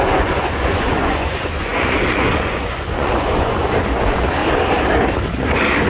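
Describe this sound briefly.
Skis sliding and scraping over packed snow during a downhill run, with wind rushing over the microphone.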